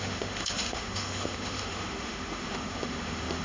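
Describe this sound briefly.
Close-miked chewing with the lips closed: small wet mouth clicks and smacks.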